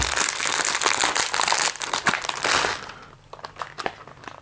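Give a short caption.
Biscuit packet being handled and opened.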